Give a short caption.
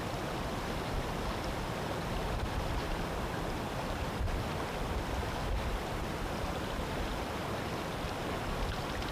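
Steady, faint rush of flowing river water.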